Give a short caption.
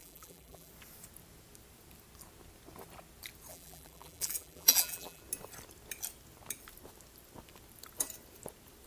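Chewing and biting on a mouthful of rice noodles and vegetables, with scattered sharp clicks of a metal fork against a ceramic plate.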